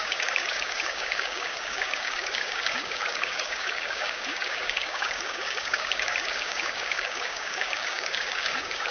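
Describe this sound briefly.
Aquarium water bubbling and trickling steadily, a dense fizz of small air bubbles rising and breaking at the surface.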